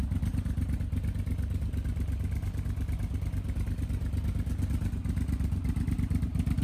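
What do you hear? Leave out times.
Yamaha TRX 850's parallel-twin engine idling steadily through aftermarket Scorpion silencers, a deep, evenly pulsing exhaust note. The engine has an intermittent rattle that the owner suspects comes from a fault in the timing.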